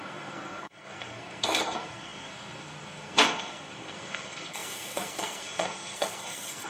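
Kitchen clatter of cookware: a short rattle, then one sharp knock of a pot or utensil about three and a half seconds in, then a few light clicks of a spoon against a pot as the food is stirred.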